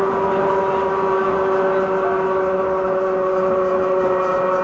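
Sydney 'wooden' Bradfield electric motor car under way: the train's running noise with a steady, multi-toned electric motor whine.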